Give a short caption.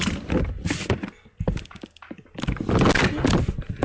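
Thumps, knocks and rustling from the webcam and its microphone being grabbed and knocked about.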